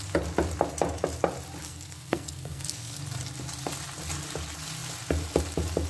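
Beaten eggs sizzling in oil in a non-stick frying pan as a spatula stirs and breaks them into small pieces, with quick irregular taps of the spatula against the pan.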